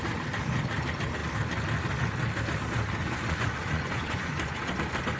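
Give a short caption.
Outboard motor of a small wooden river boat running steadily as the boat travels up a mangrove creek.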